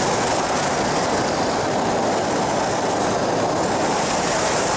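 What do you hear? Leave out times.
Steady in-flight noise of an ultralight flying boat, a trike wing over an inflatable boat hull, with its pusher-propeller engine running. Rushing wind passes over the wing-mounted camera.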